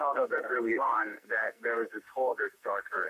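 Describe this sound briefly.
Speech only: a voice talking steadily with short pauses, thin and narrow, with nothing in the high treble.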